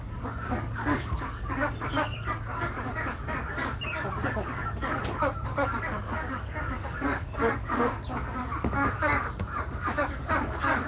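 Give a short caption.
A flock of poultry calling and chattering, many short calls overlapping in a continuous din.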